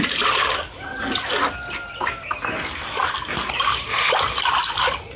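Water poured from a plastic jerrycan, splashing near the start, with a chicken calling in the background.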